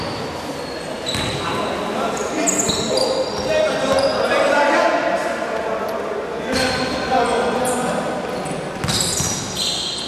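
Sounds of a basketball game in a large echoing gym: the ball bouncing on the hardwood court, short high-pitched sneaker squeaks (about two and a half seconds in and again near the end), and players' voices calling out.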